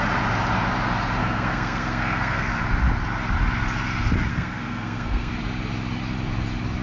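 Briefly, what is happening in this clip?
Road traffic at a street intersection: cars and pickup trucks driving past one after another, each a swelling and fading rush of tyre and engine noise.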